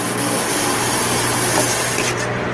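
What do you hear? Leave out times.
Eating sounds: instant noodles slurped and chewed, with a spoon scraping and clicking on a steel plate a few times. A steady low hum runs underneath.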